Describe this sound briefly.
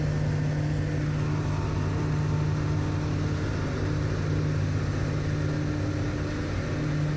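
Engine of a covered pontoon tour boat running steadily under way, heard from aboard as a constant low drone over a steady rushing hiss.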